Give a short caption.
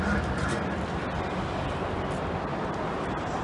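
Seibu 10000 series New Red Arrow limited-express train passing close by, its wheels clicking over the rail joints.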